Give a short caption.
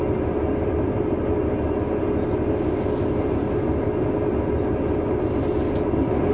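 Caterpillar C9 ACERT diesel engine of a 2003 Neoplan AN459 articulated transit bus, heard on board, running steadily with an even hum.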